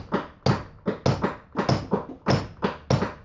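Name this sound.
hammer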